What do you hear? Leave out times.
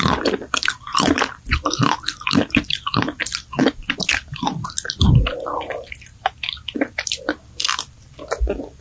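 Close-miked crunching and chewing of an Okdongja ice cream bar's hard milk-and-chocolate coating: bursts of sharp crisp crunches, with quieter chewing between.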